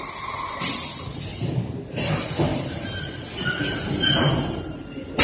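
20-litre water-jar filling machine hissing in spells. A hiss starts sharply about half a second in, breaks off briefly in the middle and resumes, and a louder hiss starts just before the end.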